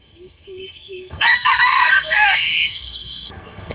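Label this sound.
rooster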